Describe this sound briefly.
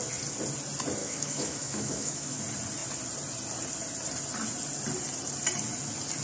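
Hot oil sizzling steadily as flattened mung-dal pakoras deep-fry in a pan, with a few light clicks of the fork against the pan.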